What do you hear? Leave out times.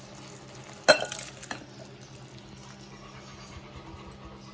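A pan clinking and knocking against a glass bowl as sautéed green beans with glass noodles are tipped into it.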